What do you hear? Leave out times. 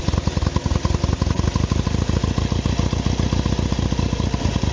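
1920 Douglas W20 flat-tank motorcycle's flat-twin engine running steadily with a rapid, even firing beat.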